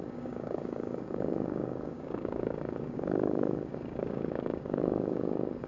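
A domestic cat purring continuously, a fine rapid rumble that swells and eases in waves about every two seconds.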